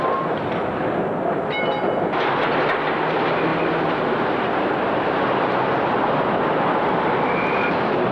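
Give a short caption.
Melbourne W2-class tram running on its track: a steady clatter and rumble of wheels on rails.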